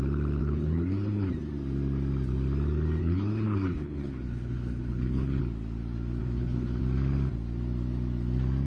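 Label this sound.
car engine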